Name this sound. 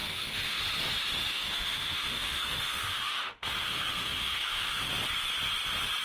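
circular saw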